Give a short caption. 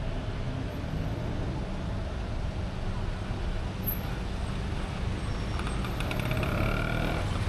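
City street traffic: a steady rumble of motor vehicles.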